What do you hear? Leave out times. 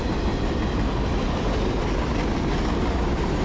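Mixed freight cars of a CSX manifest train rolling steadily past at track speed: a loud, even rumble with the clatter of steel wheels on the rails.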